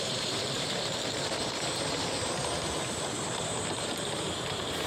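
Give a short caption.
A 16mm-scale gas-fired live steam model locomotive running past with its coaches, giving a steady hiss.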